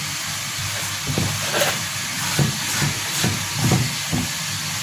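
Hands gathering and pressing soft, freshly mixed bread dough of flour and semolina in a glazed clay bowl: soft, irregular dull pats, about two a second, over a steady hiss.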